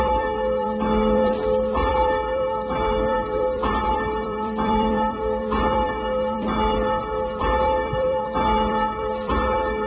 Sunday church-bells. Recorded with H2N, no editing.